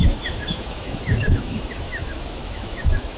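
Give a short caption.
Small birds chirping in quick short calls against a faint outdoor background, with a few dull low knocks.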